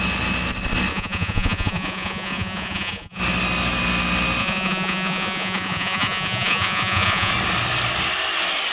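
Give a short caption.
Corded hammer drill in hammer mode boring a 6 mm masonry bit into a concrete block.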